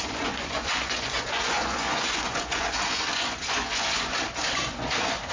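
Inflated latex 260 modelling balloons rubbing against each other as one is twisted and wrapped into a pinch twist: a continuous crackly rubbing with many short scrapes.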